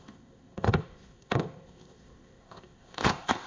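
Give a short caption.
Knife cutting through the thin plastic wall of a yogurt tub just below its rim.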